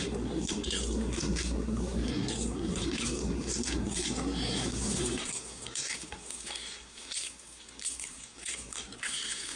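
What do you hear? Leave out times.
Close-up chewing and biting on a pork chop: many short wet mouth clicks and smacks.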